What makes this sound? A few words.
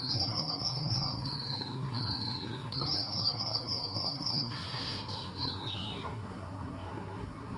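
munia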